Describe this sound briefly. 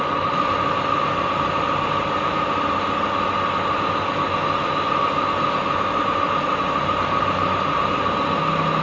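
Steady mechanical hum with a constant high whine, unchanging throughout.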